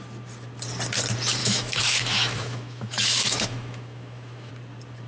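Washi tape being pulled from its roll and torn off: several faint, short tearing and crinkling sounds between about a half and three and a half seconds in.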